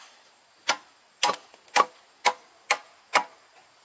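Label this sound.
machete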